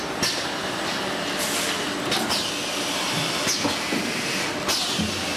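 Automatic bottle shrink-wrapping machine running: a steady mechanical noise with irregular sharp clacks and short bursts about every second.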